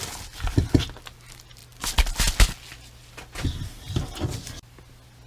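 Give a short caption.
Bubble-padded plastic mailer being torn open and crinkled by hand, with a run of sharp crackles and knocks.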